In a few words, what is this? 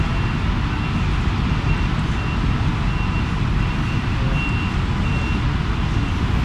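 backup alarm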